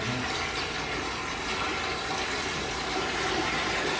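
Garden hose pouring water into a toilet bowl: a steady rush and splash as the bowl fills. With the water supply cut, the bowl is being filled from the hose so that the volume of water overpowers the trap and makes the toilet flush.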